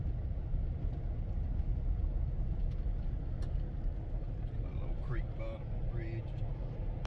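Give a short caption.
Car cabin noise while driving.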